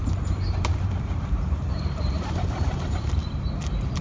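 Eurasian red squirrel gnawing a nut shell: sharp irregular clicks, bunched together about three and a half seconds in, over a steady low rumble, with faint bird calls.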